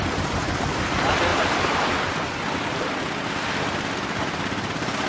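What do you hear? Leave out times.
Boat engine running with a fast low pulsing, under a steady hiss of wind and sea.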